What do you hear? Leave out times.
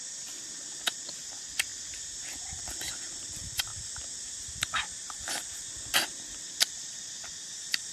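Steady high-pitched insect chorus with frequent short, sharp mouth clicks and smacks from biting and sucking small ripe yellow mangoes.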